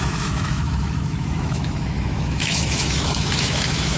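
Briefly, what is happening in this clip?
An engine running steadily with a low, even throb.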